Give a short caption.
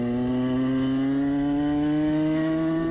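Tuned 85 cc two-stroke engine of a Simson S51 moped pulling hard under throttle.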